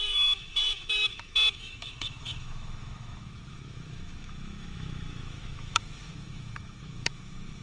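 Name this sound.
vehicle horn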